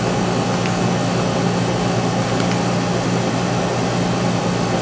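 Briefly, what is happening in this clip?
Steady low electrical hum of a running kitchen appliance, with a couple of faint clicks.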